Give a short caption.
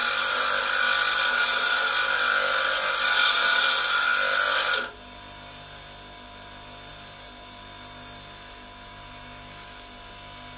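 A parting-off tool pressed against a spinning bench grinder wheel.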